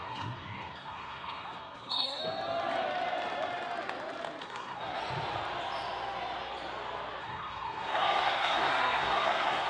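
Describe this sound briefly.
Live game sound from a basketball gym: crowd voices and shouting throughout, with a basketball bouncing on the hardwood floor.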